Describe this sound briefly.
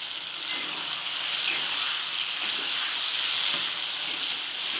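Hot oil sizzling steadily in a metal wok as diced food fries with tomato and chilli.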